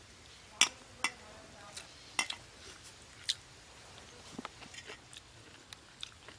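A person eating rice and curry with the fingers: soft chewing and mouth sounds, with a series of short sharp clicks and smacks at irregular intervals.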